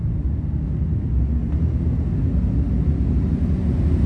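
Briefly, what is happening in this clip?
Cars and a police motorcycle in a slow procession driving past, their engines making a steady low rumble.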